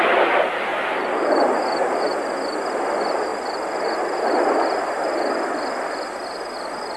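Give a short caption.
Jet noise from Blue Angels F/A-18 Hornet jets flying over.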